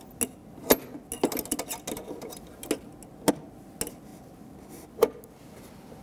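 Scattered sharp clicks and knocks, with a quick run of them about one and a half seconds in, as a glass gas-discharge tube is handled and fitted into the holder of a spectrum-tube power supply.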